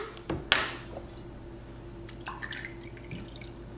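Tequila poured from a glass bottle into a metal jigger, a soft trickle and drip, with one sharp knock just under a second in.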